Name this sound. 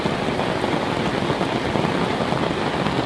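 rain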